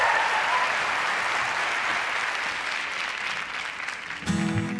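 Studio audience applauding, the clapping dying away steadily. About four and a half seconds in, an acoustic guitar starts with a few strummed chords.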